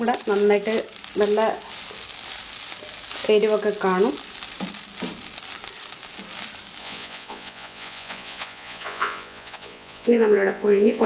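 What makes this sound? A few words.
frying food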